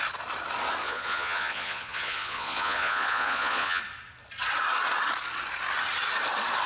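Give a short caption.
Steel hand trowel scraping and smoothing wet fast-setting cement patch over a concrete floor in repeated sweeping strokes.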